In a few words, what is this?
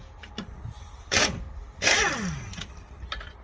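impact wrench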